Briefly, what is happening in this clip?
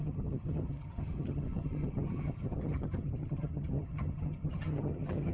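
JCB 3DX backhoe loader's diesel engine running steadily under load as the backhoe digs earth and swings it into a truck, with a few sharp knocks and wind buffeting the microphone.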